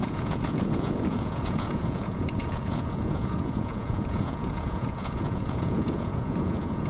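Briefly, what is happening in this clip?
Wind buffeting the microphone of a handlebar-mounted GoPro Hero 2 on a moving bicycle: a loud, steady low rumble that swells and dips with the airflow.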